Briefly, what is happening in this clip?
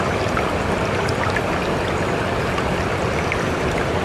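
Steady running-water ambience with faint scattered drips, even and unchanging throughout: the masking track of a subliminal audio, under which affirmations are meant to sit unheard.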